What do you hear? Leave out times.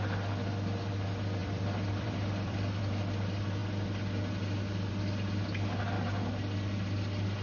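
Milling machine running with a steady, strong low hum while a counterbore cuts a recess into a drilled hole in a metal block, so a cap-screw head can sit flush.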